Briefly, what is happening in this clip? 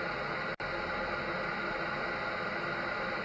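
An electric dryer running steadily.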